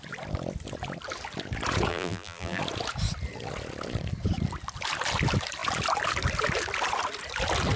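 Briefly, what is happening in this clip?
Shallow water splashing and sloshing in irregular bursts as a small dog in a life jacket wades and paddles through it.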